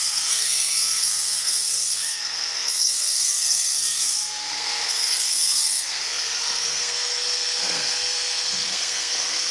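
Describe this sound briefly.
Handheld angle grinder with a polishing wheel running against a stainless steel railing post: a steady motor whine under an abrasive rubbing hiss that grows and eases several times as the wheel is pressed on and lifted off the metal.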